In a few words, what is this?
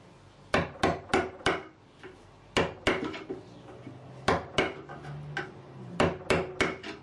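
hand saw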